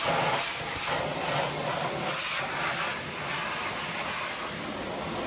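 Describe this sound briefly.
High-pressure washer jet blasting mud off the underside of a 4x4 Jeep: a steady hiss of spray striking the chassis, shifting in strength as the jet moves across the underbody.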